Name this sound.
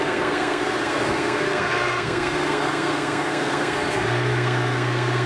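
press brake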